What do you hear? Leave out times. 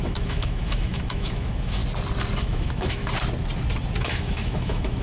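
Handling a plastic CD jewel case: a handful of sharp clicks and taps as the disc is set onto the case's hub and the paper booklet is laid in, over a low steady hum.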